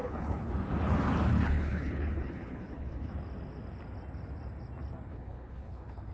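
A car passing along the road, its tyre and engine noise swelling to a peak about a second in and then fading away.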